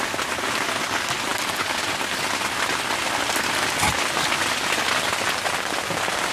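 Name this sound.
rain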